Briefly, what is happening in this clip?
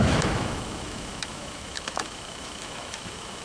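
Ice tool picks and crampon points clicking, knocking and scraping on the holds and wall panels as a dry-tooling climber moves up. About eight separate sharp strikes come at irregular intervals.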